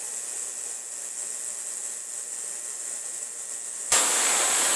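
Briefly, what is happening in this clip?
Homemade 15 kV DC spark gap arcing across a short gap.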